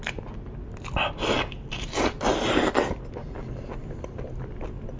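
Close-miked eating of raw marinated prawns: a loud, wet slurp from about a second in, lasting some two seconds as juice is sucked from a prawn head, then small cracks and clicks of prawn shell being peeled and chewed.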